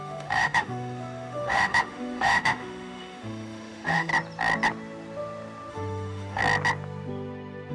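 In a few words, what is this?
frog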